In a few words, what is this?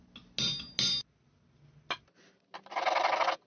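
angle grinder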